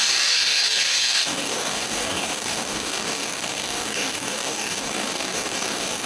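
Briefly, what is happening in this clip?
Robotic arc welding on a car body-shop line.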